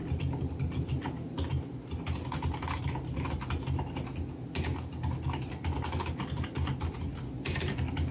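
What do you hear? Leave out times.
Continuous fast typing on a Tecware Phantom TKL mechanical keyboard fitted with Outemu Silent Grey silent tactile switches, foam-dampened case and lubed stabilizers: a dense run of soft, muffled key strikes.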